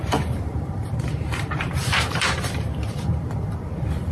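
Paper pages of a paperback picture book being handled and turned: a light click early, then a brief rustling swish of a page about two and a half seconds in, over a low steady hum.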